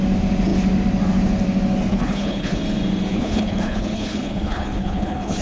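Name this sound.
machine hum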